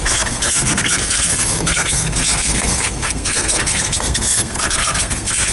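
Felt-tip marker writing on a large paper chart sheet: faint, quick, irregular scratches of the pen strokes as words are written out.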